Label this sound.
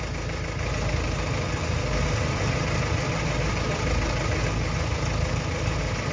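backhoe loader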